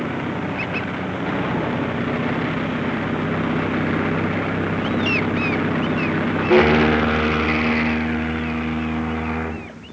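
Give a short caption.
Harbour sounds: a ship's engine drones steadily while gulls cry overhead.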